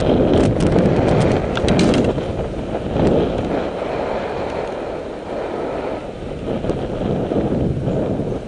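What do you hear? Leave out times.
Wind rushing over the microphone of a camera on a moving bicycle, with a low road rumble.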